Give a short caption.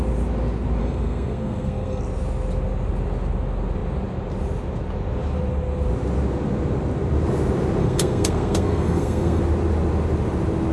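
Loaded container lorry's diesel engine and road noise while driving, a steady drone.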